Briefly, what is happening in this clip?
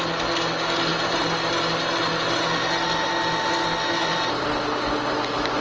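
Concrete mixing pump's electric motor running with a steady hum over mechanical noise.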